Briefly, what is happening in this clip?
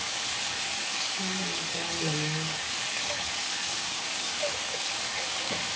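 Steady sizzle of food frying in a wok on a gas burner.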